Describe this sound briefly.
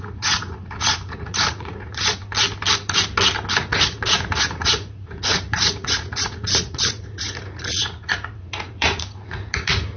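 Small hand ratchet clicking as it backs out the stainless steel bolts on a Kinetico water softener's valve head.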